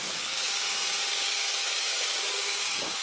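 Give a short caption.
Power tools working plywood: a table saw running and cutting sheet stock with a steady motor whine, and a cordless drill boring holes, with several sudden breaks between shots.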